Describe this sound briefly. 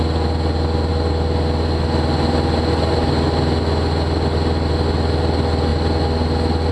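Robin DR400-180's four-cylinder Lycoming engine and propeller running steadily at climb power, a constant low drone heard inside the cabin.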